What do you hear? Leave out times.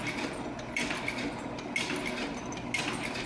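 Benhil 8340 butter filling and wrapping machine running.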